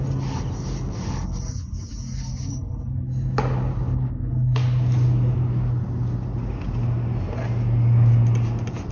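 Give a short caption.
Stainless steel pipe ends being scrubbed by hand with an abrasive scouring pad and wiped with a cloth: a steady rubbing scrape, broken by a few sharp clicks of handled parts. The scrubbing cleans the pipe mouths before welding.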